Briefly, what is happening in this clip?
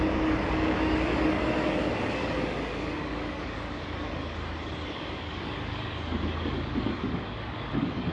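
JNR-type DD51 diesel-hydraulic locomotive, with its twin V12 diesel engines, passing through a station hauling flat wagons.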